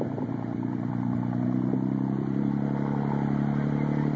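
Motorboat engine running at a steady pitch, growing louder over the first couple of seconds and then holding.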